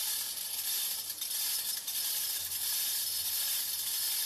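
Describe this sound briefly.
Tin wind-up toy running: its clockwork mechanism and tin cart wheels give a dense metallic whirring rattle on a concrete floor.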